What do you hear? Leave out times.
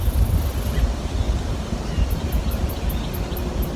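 Outdoor ambience: a low, unsteady rumble under faint, short bird chirps.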